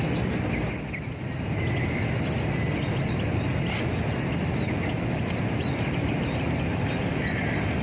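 Outdoor ambience: a steady low background rumble, with a small bird chirping over and over from about one and a half seconds in. A single sharp click comes near the middle.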